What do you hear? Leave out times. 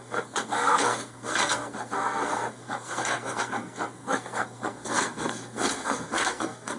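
Canon inkjet printer printing: rapid clicking and ticking of the print-head carriage and paper feed, with short whirring runs, over a steady low hum.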